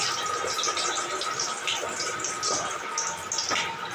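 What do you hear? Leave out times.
Thick curry gravy simmering in a steel pot on a gas stove, bubbling with irregular small pops and plops.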